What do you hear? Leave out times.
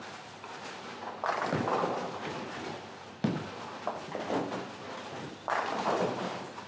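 Ten-pin bowling: balls rolling down the lanes and crashing into the pins, with three loud pin crashes.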